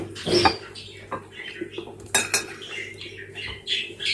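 A metal fork clinking and scraping against a porcelain plate while a bite is taken from a slice of cake: a few light clinks, the loudest about two and a half seconds in.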